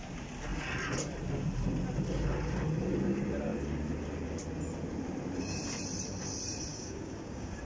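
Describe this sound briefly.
Vintage two-car tram pulling away and running along the rails.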